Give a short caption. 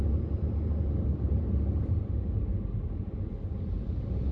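Road noise heard from inside a moving car: a steady low rumble of engine and tyres.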